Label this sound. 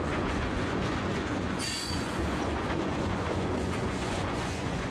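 freight train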